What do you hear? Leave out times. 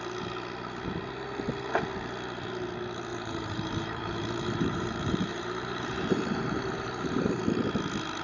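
Farm tractor's diesel engine running under load as the tractor works through deep mud, its pitch wavering a little, with repeated knocks and clatter from the wheels and implement.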